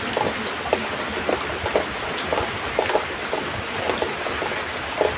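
A cow being milked by hand into a plastic bucket: streams of milk squirting from the teats and splashing into the milk already in the bucket, about two squirts a second, over a steady hiss.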